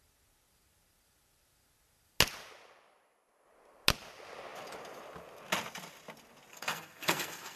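Two gunshots about a second and a half apart, fired at a microwave target. After the second shot come a few seconds of rustling and rattling with several smaller sharp knocks.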